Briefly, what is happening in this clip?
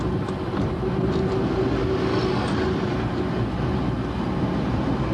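Motor vehicle running steadily: a continuous low engine rumble and road noise.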